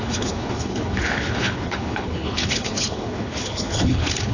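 Kitchen knife slitting fresh green chillies lengthwise, heard as a scattering of faint, short crisp clicks as the blade cuts through the pods.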